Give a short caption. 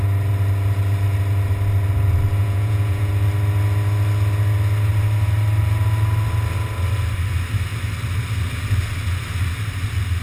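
A car driving on a highway, heard from a GoPro mounted on the outside of the car.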